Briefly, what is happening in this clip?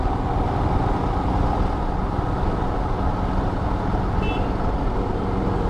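Riding a Royal Enfield Himalayan in traffic: its single-cylinder engine runs steadily under a heavy rumble of wind on the microphone and surrounding road traffic.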